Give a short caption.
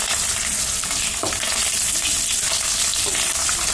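Fish frying in hot oil in a wok: a steady sizzle, with clicks and scrapes of a metal spatula stirring in the pan.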